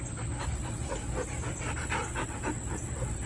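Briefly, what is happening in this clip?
Huskies panting quickly and rhythmically after play.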